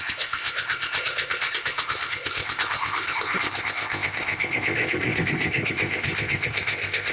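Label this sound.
engine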